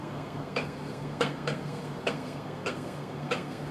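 Pen clicking and tapping against the writing board as a formula is written: about eight sharp, irregular taps, over a faint steady low hum.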